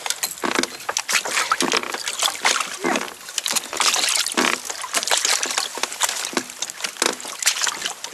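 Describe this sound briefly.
Water sloshing and splashing around a kayak.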